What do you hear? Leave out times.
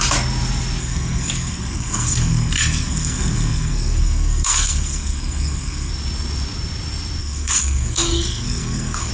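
Wooden spatula scraping and knocking against a steel wok as pasta is stir-fried, in a dozen or so short, irregular strokes.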